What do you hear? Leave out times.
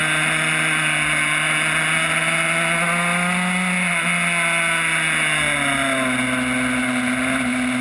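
Yamaha YZ85 single-cylinder two-stroke engine in a 1994 Honda RS125 race bike running hard on track.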